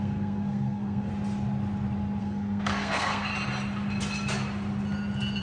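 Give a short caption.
Steady low industrial hum of the furnace and mill machinery.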